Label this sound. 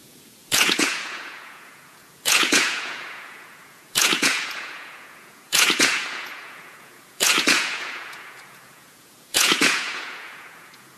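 rifle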